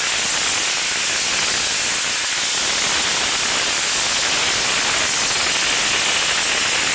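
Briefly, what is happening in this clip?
Steam locomotive at a heritage railway: a few clanks and clicks.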